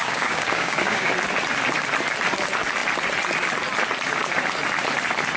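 Crowd applauding steadily, with some voices among the clapping.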